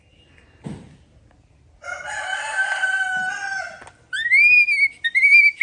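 A rooster crows once, a long crow of about two seconds. Then a baby macaque gives two high, thin calls that rise and then fall.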